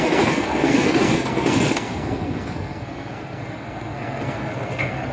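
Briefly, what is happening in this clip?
The 12123 Deccan Queen express running through a station at speed without stopping.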